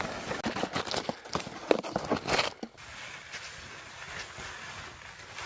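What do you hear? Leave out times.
Snowshoe footsteps crunching on packed snow in quick, uneven steps.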